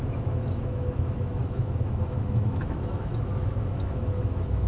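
Lorry's diesel engine and road noise heard from inside the cab while driving, a steady low rumble with a few faint ticks.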